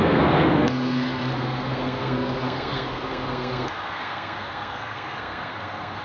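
An engine running with a steady low hum, loud at first, dropping abruptly to a softer hum after about a second and a half and fading to a quiet background about three and a half seconds in.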